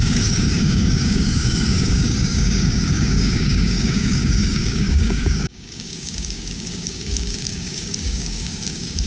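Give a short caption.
Portable gas canister camping stove.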